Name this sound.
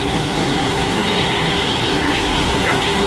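birds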